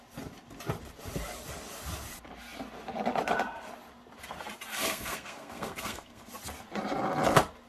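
Long cardboard box being opened by hand: lid flaps lifted and folded back, cardboard scraping and rustling in uneven bursts, with a sharp knock about seven and a half seconds in.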